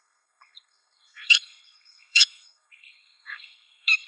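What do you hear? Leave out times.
Red-wattled lapwing calling.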